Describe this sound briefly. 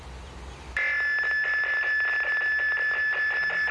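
Norfolk Southern diesel locomotive rumbling low as it pulls out.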